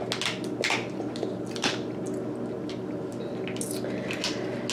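Lobster claw shell being cracked and picked apart by hand: a handful of sharp cracks and snaps at uneven intervals, the loudest about two seconds in.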